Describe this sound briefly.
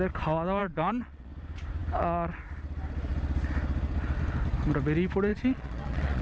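A motorcycle engine running steadily at low road speed. Short bursts of a person's voice come and go over it.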